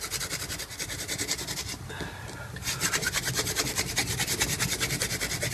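Mullein spindle of a hand drill spun between the palms, grinding in its notch in an incense cedar hearth board: a fast, rhythmic dry scraping. The drilling breaks off briefly about two seconds in, then starts again.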